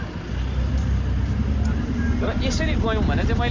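A steady low rumble from the street, with a man talking over it during the second half.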